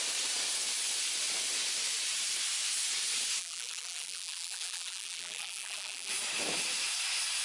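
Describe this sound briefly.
Steam venting from a steam engine with a steady, loud hiss.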